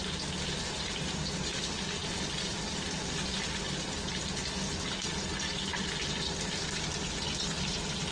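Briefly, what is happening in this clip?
Whole fish shallow-frying in hot oil in a stainless steel wok: a steady sizzle with scattered clicks and scrapes of a metal spatula against the wok.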